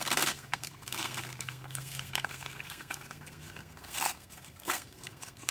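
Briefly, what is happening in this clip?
A printed paper flyer crinkling and tearing as it is unwrapped by hand from a carded die-cast toy car.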